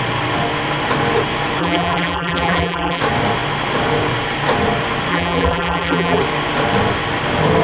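Milling machine turning a slitting saw at about 70 RPM while it cuts a quarter-inch-deep slot in a soft aluminum bar under hand feed: a steady mechanical running sound.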